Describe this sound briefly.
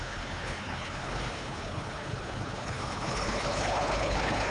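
Heavy trucks driving past one after another at close range, diesel engines running.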